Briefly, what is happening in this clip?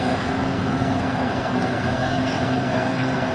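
Boat engine running steadily at the lakeshore.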